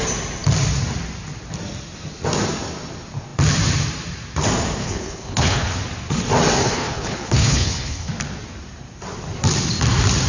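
A basketball thudding and bouncing on a hardwood gym floor, sharp hits roughly once a second, each with an echoing tail.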